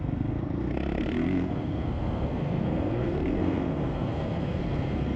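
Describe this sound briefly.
Racing motorcycle engines running hard without a break, their pitch rising and falling again and again as they rev through the gears.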